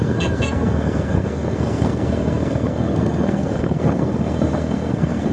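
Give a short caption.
Motorcycle engine running under way with steady road noise.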